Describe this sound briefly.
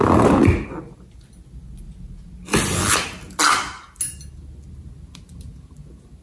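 Hands handling and squeezing a rubber balloon filled with slime.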